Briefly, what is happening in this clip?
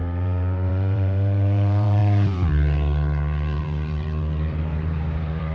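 Kawasaki Ninja 400 parallel-twin engine through a LeoVince Factory S full stainless-steel exhaust, revving up as the bike accelerates closer, rising in pitch and loudness.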